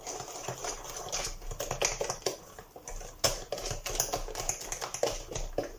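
Chocolate cake batter being stirred by hand in a glass bowl, with a metal utensil clicking and scraping against the glass in a quick, irregular run of light taps. The clicking stops shortly before the end.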